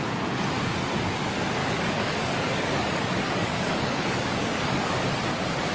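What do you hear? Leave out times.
Steady, even rushing of a large waterfall, river water cascading down a rocky gorge.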